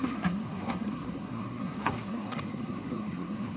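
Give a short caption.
Diesel engine of a JCB 3DX backhoe loader running steadily under load as it works its backhoe arm loading gravel into a tractor trolley, with a few sharp knocks.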